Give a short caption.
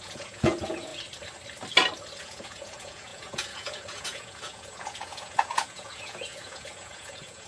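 Water splashing in short, irregular bursts, with a few small knocks in between.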